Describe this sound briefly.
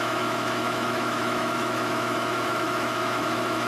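Phase-O-Matic CNC phase converter running with a steady, unchanging hum, powering a Bridgeport EZ-Trak CNC vertical mill.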